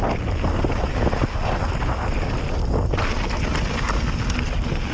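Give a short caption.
Wind buffeting the microphone of a handlebar-mounted GoPro as a Scott mountain bike rides fast down a dirt singletrack, with tyre rumble and short rattles and knocks from the bike over bumps in the trail.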